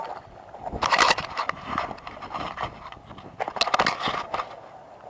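Camera handling noise: the camera is grabbed, covered by a hand and set down on the concrete quay, with scraping and knocking in two loud bursts about half a second in and about three and a half seconds in.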